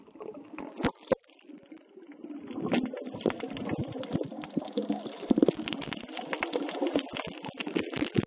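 Muffled sound of seawater heard with the camera underwater: a faint low rumbling and gurgling of moving water, stronger from about two and a half seconds in, with scattered small clicks and knocks.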